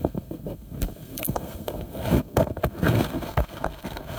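Sharp plastic clicks and knocks, about seven at uneven intervals, as a metal bearing is pushed and pressed into a plastic fidget spinner frame.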